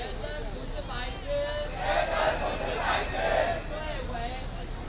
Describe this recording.
In the corner of the road, Protest march, Traffic Sound